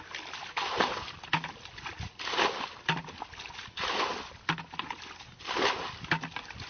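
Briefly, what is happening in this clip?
Water being bailed out of a muddy ditch with a plastic bucket.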